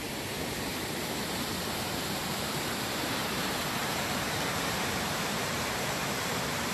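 A river running high, its white water rushing through a narrow rocky chute in a steady, loud rush that grows a little louder about half a second in.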